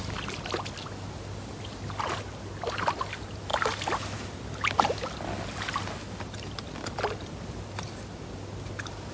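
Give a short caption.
A hooked roach splashing and thrashing at the water's surface as it is played in to the bank on a feeder rod.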